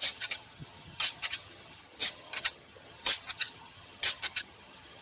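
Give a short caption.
Suppressed .25 calibre PCP air rifle (Skout Epoch) firing over and over, in sped-up playback.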